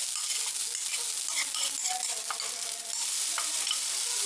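Thick oat-bran galette batter sizzling as it lands in a hot, preheated non-stick pan. Many quick clicks and scrapes of a utensil against the bowl and pan sound over the hiss.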